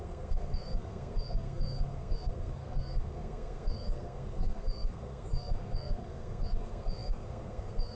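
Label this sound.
chirping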